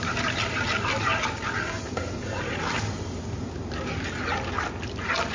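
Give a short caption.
A metal spoon stirring thin spiced liquid in a metal pot: the liquid swishes and sloshes.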